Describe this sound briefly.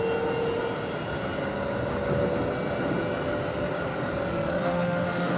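Keikyu New 1000 series train running, its Siemens IGBT-VVVF inverter and traction motors whining over the steady rail noise.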